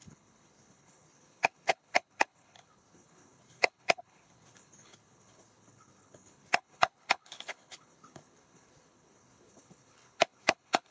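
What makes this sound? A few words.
wood chopping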